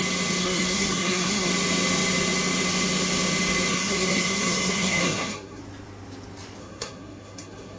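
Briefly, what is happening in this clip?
Small CNC lathe spindle running steadily, a whine with a hiss, while 1600-grit wet-or-dry abrasive paper is held against the spinning ash workpiece.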